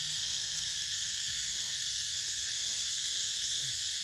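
Cicadas droning steadily in a loud, high-pitched, unbroken buzz.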